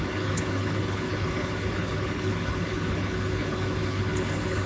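Electric glass-top cooktop running on low heat under a pan: a steady low electrical hum with a fan-like whir. Two faint light ticks come from tongs touching the pan, about half a second in and near the end.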